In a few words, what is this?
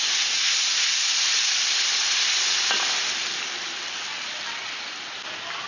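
frying food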